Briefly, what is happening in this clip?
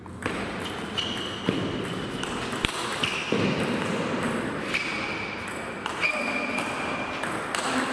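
Table tennis rally.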